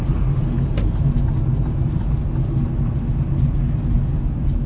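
Car driving, heard through a dashcam inside the cabin: a steady low engine and road rumble with light, irregular clicking over it.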